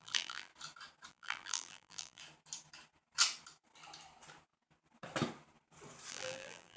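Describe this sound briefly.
Ratchet wrench turning a bolt on a Honda XR50 frame.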